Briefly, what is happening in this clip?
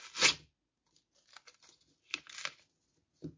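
Paper tearing as a firmly stuck-down paper flap is pulled open.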